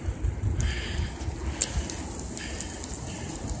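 Wind rumbling on the microphone of a camera carried on a moving bicycle, with a couple of faint clicks about one and a half seconds in.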